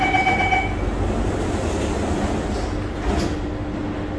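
Door-closing warning tone of an SMRT C830C train, a steady beep that stops after about a second and a half. The sliding doors thud shut near three and a half seconds in, and a steady low hum follows over the train's rumble.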